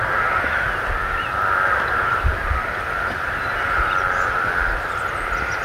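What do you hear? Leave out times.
Chorus of many frogs calling together at a breeding pond, a steady, dense din with a few higher chirps over it.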